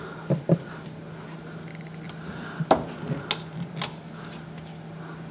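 A few scattered light clicks and taps of a wrench and hand working the engine-oil drain fitting on an outboard's lower cowl, with the clear drain hose attached, over a faint steady hum.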